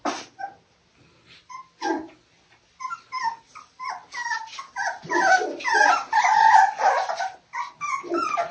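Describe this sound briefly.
Rottweiler puppies whining and squealing: many short, high, sliding calls in runs.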